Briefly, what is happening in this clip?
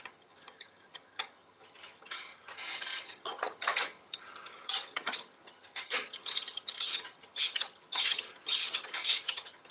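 Hand tools clicking and clinking against metal as the front sprocket cover bolts are turned in with an Allen key.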